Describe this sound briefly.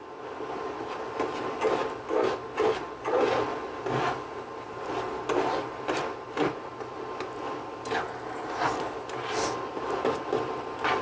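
A plastic slotted spatula scraping and stirring cooked carnivore rice around a nonstick skillet as it sautés, in irregular strokes and taps, over a steady low hum.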